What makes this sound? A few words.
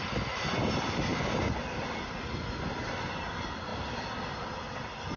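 freight train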